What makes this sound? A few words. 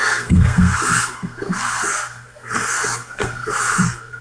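breathing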